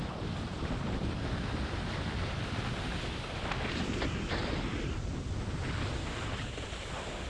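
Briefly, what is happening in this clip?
Wind buffeting the camera microphone during a fast snowboard run, a continuous low rumble mixed with the hiss of the board sliding on snow.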